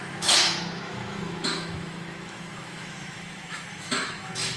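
Short bursts of hiss, the loudest about half a second in and two weaker ones near the end, over a steady low engine-like hum.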